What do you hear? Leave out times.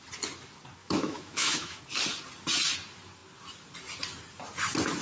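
Footsteps and the handling of objects being picked up and carried.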